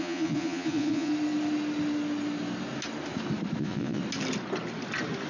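Level crossing barrier mechanism humming steadily as the boom raises, stopping about two and a half seconds in as the barrier reaches upright. A few sharp clicks follow.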